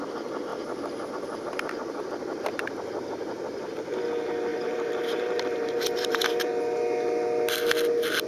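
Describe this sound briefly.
Garden-railroad model trains running on outdoor track with a steady rolling rumble.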